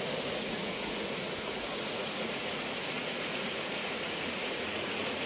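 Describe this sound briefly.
Small waterfall cascades spilling over rock ledges into a pool, with a shallow stream running over rocks: a steady, even rush of falling and flowing water.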